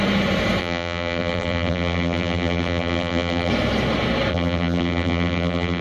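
Steady engine and road noise inside a vehicle at highway speed, with a low hum under it.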